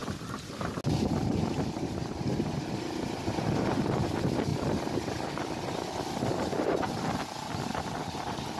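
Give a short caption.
Gusty wind buffeting the microphone, rising and falling.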